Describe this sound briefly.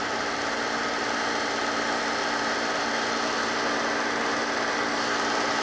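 Steady electrical hum with hiss, several constant tones under a noise bed.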